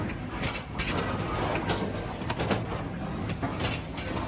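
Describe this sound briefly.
Automatic fruit cling-film wrapping machine running, a steady mechanical noise with many irregular sharp clicks and clatters from its mechanism.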